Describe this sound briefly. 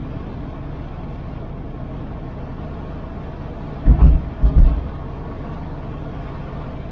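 Car driving.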